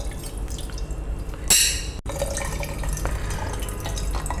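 Soaked tamarind and its water poured through a hand into a metal pot, dripping and splashing, then the wet pulp squeezed by hand to extract the juice. One sharp, louder sound comes about two seconds in.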